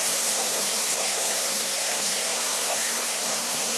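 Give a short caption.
Steady hiss of splash-pad water jets spraying onto the play surface, with faint distant children's voices.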